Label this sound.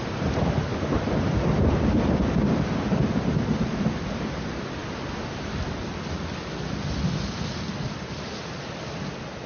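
thunderstorm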